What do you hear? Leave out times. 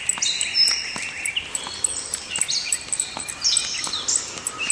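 Several wild songbirds singing and calling at once: many short chirps and whistles overlapping, with a few longer buzzy trills.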